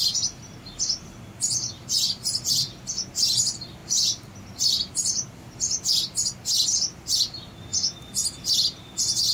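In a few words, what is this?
sparrow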